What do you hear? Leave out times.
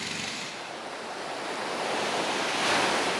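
Small waves washing onto a sandy beach.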